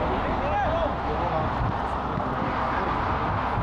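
Distant voices calling out across an outdoor football pitch, a couple of short shouts, over a steady background hiss of outdoor noise.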